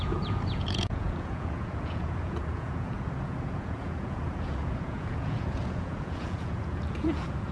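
Steady low outdoor background noise, with one sharp click about half a second in.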